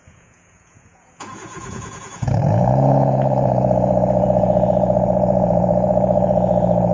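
A Maruti Suzuki Wagon R fitted with an aftermarket HKS muffler is started: the starter cranks for about a second, and the engine catches about two seconds in. The pitch rises briefly, then the engine settles into a loud, steady idle through the muffler.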